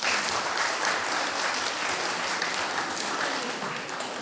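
Audience applauding: many people clapping at once, swelling about half a second in and easing off a little near the end.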